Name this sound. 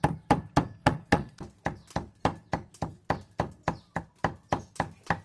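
cleaver chopping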